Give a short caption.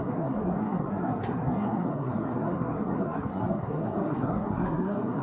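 Steady cabin noise of an Airbus A330-300 airliner at cruise: an even rush of airflow and engine drone, with a few faint clicks.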